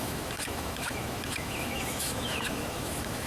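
Birds chirping outdoors: a scattered run of short, sharp chirps and chip calls, one with a quick falling note about two seconds in, over a faint steady background hiss.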